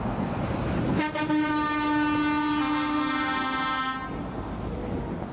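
Truck air horn blowing a loud chord of several notes for about three seconds, the chord shifting partway through, over the noise of a truck engine.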